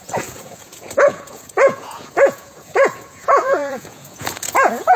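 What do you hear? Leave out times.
Dogs barking repeatedly in short, quick bursts as they attack a porcupine.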